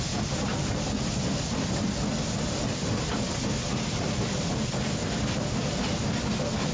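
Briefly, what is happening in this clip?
Cab of a 1945 Davenport-built 900 mm gauge steam locomotive under way: a steady, loud hiss of steam over the running noise of the engine and its train.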